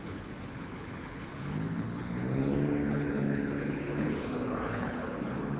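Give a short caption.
Road traffic: motor vehicles passing on a street.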